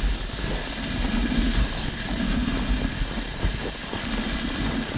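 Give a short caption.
Wind buffeting the microphone: a steady, loud rumbling hiss, with scattered light knocks from the rider's travel along the snowy trail.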